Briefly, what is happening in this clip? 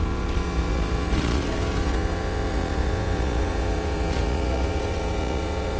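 Steady electrical mains hum with a stack of overtones on the recording.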